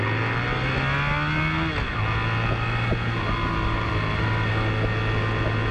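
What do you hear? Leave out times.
Motorcycle engine accelerating hard.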